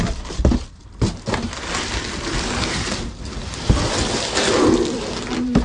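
Large cardboard packaging being pulled apart and moved: continuous scraping and rustling, with several dull thuds as the panels knock and drop.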